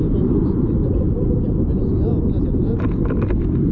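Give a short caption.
Wind buffeting the microphone of an action camera on a tandem paraglider in flight: a loud, steady low rumble.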